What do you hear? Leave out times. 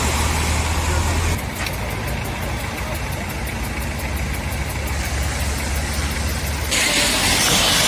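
Road traffic on wet asphalt: cars passing with a hiss of wet tyres over a steady low engine rumble. The hiss changes abruptly in level and brightness a few times.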